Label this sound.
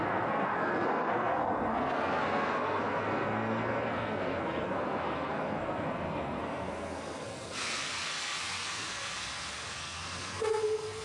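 steam locomotive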